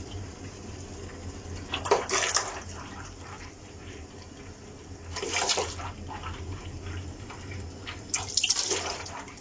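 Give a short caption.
Ford Expedition on a test drive, heard from inside the cabin: a steady low running hum.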